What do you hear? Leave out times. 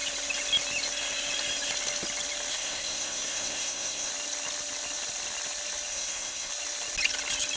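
Steady machine hum with a high hiss.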